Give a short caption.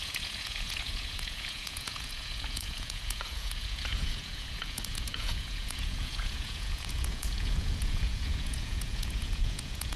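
Washed metal cooking stand being burnt in over a campfire: a steady sizzling hiss, with sharp crackles from the fire.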